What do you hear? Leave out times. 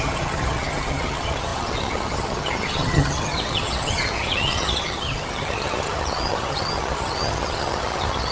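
Wild birds singing and chirping with many short calls over a faint outdoor background.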